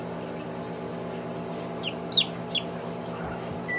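Newly hatching domestic chicken chick peeping three times in quick succession, short high chirps that slide downward, the middle one loudest, over a steady hum.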